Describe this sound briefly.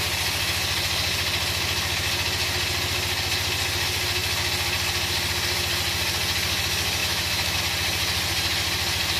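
Band sawmill running steadily as its blade cuts a slab off a teak log: a constant low motor drone under the hiss of the cut.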